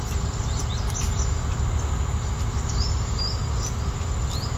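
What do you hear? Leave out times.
Outdoor ambience: many short, quick rising chirps of small birds, scattered irregularly over a steady low rumble, with a few faint clicks.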